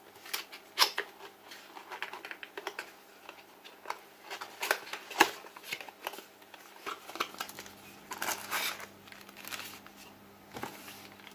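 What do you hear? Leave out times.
Cardboard packaging handled: scattered taps and scrapes of card as the box is opened and the inner box slid out.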